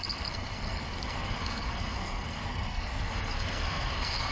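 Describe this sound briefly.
Wind rushing over the camera microphone as a Nervures Rafale 13 speed wing flies at full speed with its trims fully released.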